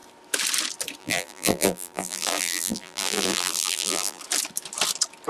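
Clear plastic bag crinkling in irregular bursts as a packaged jersey is handled and turned over in it.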